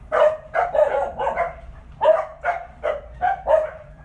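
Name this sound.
dog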